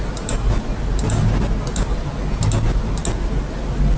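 A few faint, irregular clicks of a computer mouse.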